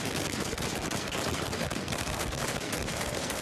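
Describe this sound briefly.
Sustained volley of rapid gunfire from a line of police assault rifles, many shots overlapping with no break.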